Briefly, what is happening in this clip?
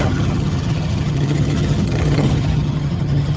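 Loud motorcycle engines running at high revs. First a burnout bike, with a voice over a loudspeaker.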